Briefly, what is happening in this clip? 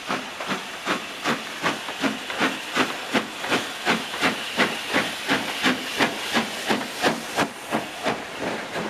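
Steam locomotive LMS 6201 Princess Elizabeth, a four-cylinder Princess Royal class Pacific, pulling away with a train: a steady run of exhaust beats over a hiss of steam.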